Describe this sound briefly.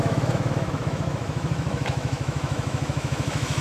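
A motorcycle engine running steadily, a low even hum with a fine rapid pulse.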